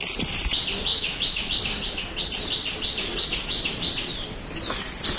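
A bird singing faintly: a run of about eleven quick repeated high notes, each dropping in pitch, about three a second for some three and a half seconds, followed by a couple of short calls.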